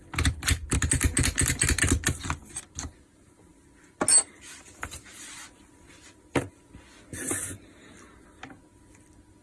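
Small metal chuck parts of a Makita DHR242 rotary hammer clicking and rattling as they are handled: a quick run of clicks for about three seconds, then a few separate clicks and a short scrape.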